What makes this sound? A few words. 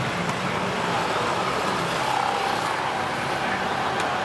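traffic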